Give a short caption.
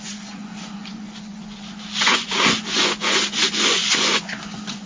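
Pencil lead scratching faintly across drawing paper in a few short strokes, drawing an arc.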